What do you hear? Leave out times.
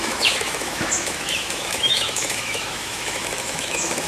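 Birds calling in forest.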